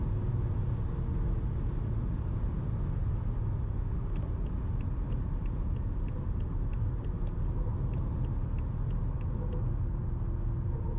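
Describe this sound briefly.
Cabin sound of a BMW E60 with the M57 3.0-litre diesel slowing down from high speed: steady road and wind rumble, the engine's tone falling as speed and revs drop.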